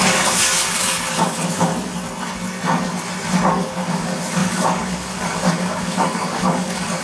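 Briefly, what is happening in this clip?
Dried coffee beans poured from a plastic bucket into the hopper of a coffee huller.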